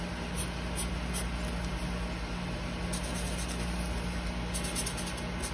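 Felt-tip marker drawing small dots and short strokes on paper: faint, irregular scratches and taps over a steady low hum.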